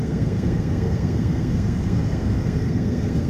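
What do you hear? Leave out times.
Steady cabin noise of an Airbus A330-300 on final approach with flaps extended: a low rumble of jet engines and rushing air, heard through the fuselage.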